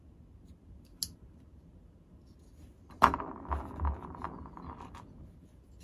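Small handling sounds of hobby tools: a sharp tap about halfway through as a pin vise is set down on a cutting mat, followed by a couple of seconds of light rattling clicks as a coil of fine wire is picked up and handled, with a faint click earlier and a few ticks near the end.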